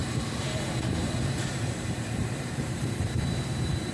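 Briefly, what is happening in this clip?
Commercial kitchen exhaust hood fan running with a steady low rumble, with a few sharp knocks of utensils against metal.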